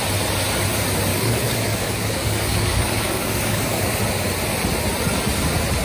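Wind buffeting the microphone over the rush of surf, with the steady low hum of a boat's outboard engine driving out through the breakers.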